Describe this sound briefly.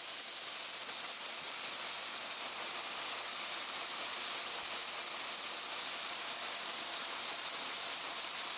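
Farm machinery running at harvest.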